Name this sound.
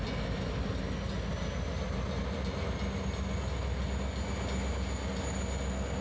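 locomotive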